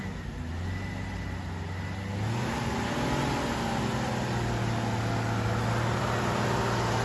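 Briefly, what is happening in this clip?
A car engine running, revving up and down.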